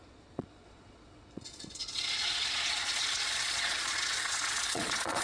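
A raw egg lands in hot fat in a light cast iron skillet and starts sizzling about one and a half seconds in, a steady frying hiss that carries on. A few sharp clinks sound near the end.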